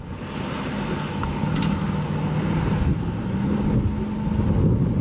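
Airbus A380 jet engines at taxi power: a steady low rumble with a faint wavering hum, and gusts of wind on the microphone.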